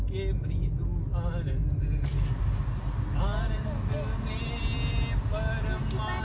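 Steady low rumble of a car's engine and tyres heard from inside the cabin while driving through a road tunnel. A person's voice comes over it from about halfway through.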